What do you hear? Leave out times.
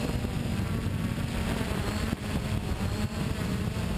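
Steady motor drone of the radio-controlled model carrying the camera, its pitch wavering as the throttle changes, with wind rushing over the microphone.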